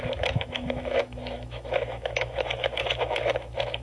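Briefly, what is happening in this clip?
A lock pick working inside an EVVA MCS magnetic rotor lock under tension, amplified by a contact microphone: a dense run of small metallic clicks and scrapes as the rotors are probed. A few dull thumps come through, and a steady low hum sits underneath.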